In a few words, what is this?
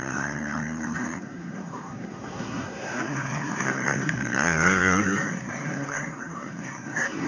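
motorcycle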